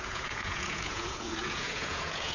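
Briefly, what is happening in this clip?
Model locomotive G12 chassis, its small electric motor and gear train running along the track.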